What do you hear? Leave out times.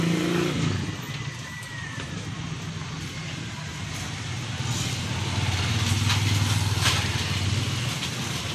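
Motor vehicle engines passing on the street.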